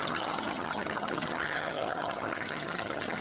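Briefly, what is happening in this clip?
Chicken and onion curry bubbling in a stainless steel pot, its sauce thin with the water the chicken has released, while it is stirred with a silicone spatula: steady wet sloshing and crackling.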